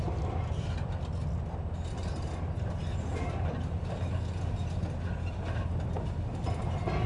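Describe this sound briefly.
Long-reach demolition excavator's diesel engine running steadily under load while its demolition jaws crunch and tear a concrete slab.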